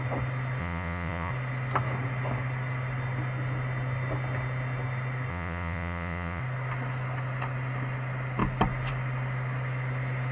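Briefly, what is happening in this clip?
Ender 3 Max 3D printer idling after a finished print, its fans running with a steady hum and hiss.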